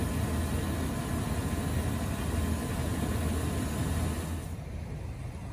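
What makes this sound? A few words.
truck engine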